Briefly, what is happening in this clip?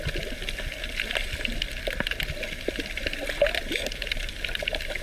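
Sea water heard underwater through a GoPro camera's waterproof housing: a muffled, steady wash with irregular swishes and gurgles of moving water and scattered sharp clicks.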